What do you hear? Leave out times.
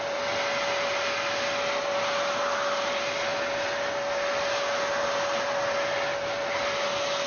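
Electric heat gun running steadily, blowing hot air to shrink wrap-around heat-shrink tubing onto a cable: a loud rushing hiss of air with a steady whine from its fan motor.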